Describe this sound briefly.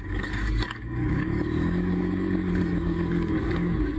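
Can-Am Commander side-by-side's V-twin engine running under way, its pitch rising and falling again and again as the throttle goes on and off, over a steady low rumble.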